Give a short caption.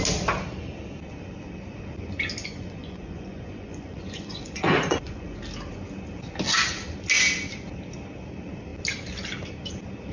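Scattered kitchen clinks and clatters, about eight short separate knocks of dishes, bottles and utensils, with liquid poured and dripping into a pan.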